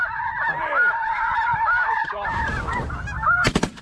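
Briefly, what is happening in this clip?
Many geese calling in a dense, overlapping chorus of honks. Sharp shotgun blasts cut through it.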